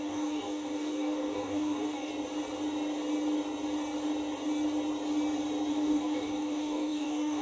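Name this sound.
washing machine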